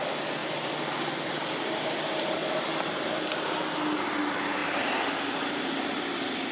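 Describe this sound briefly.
Steady outdoor background noise with faint, indistinct voices.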